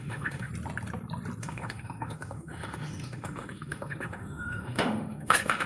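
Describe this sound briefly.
A spoon scooping coconut-milk fish curry sauce and dribbling it over a plate of rice.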